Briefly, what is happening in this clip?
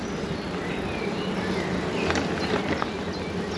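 Small birds chirping in short calls over the steady low rush of wind and bicycle tyres rolling along the path.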